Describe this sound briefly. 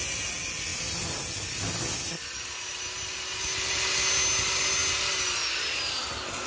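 Electric angle grinder switched on, spinning up at once to a steady high whine and cutting into metal TV-antenna rods.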